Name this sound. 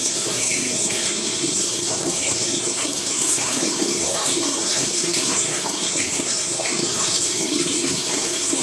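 water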